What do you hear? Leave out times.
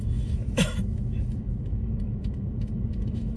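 Car cabin road noise while driving on snowy, slushy city streets.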